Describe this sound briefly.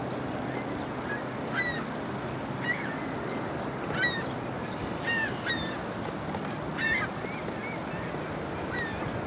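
A flock of birds calling.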